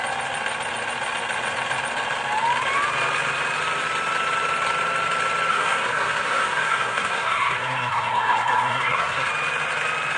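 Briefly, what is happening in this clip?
Electric fishing-line spooling machine running, winding braided line onto a spinning reel's spool.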